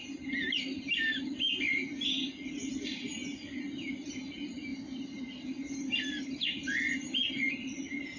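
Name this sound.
bird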